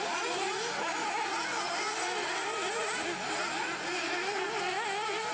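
Several 1/8-scale nitro RC off-road buggy engines revving up and down at once, their high whines rising and falling over each other as the buggies race around the track.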